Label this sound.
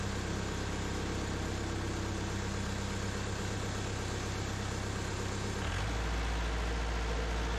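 stump grinder engine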